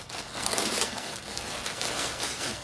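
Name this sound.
plastic bag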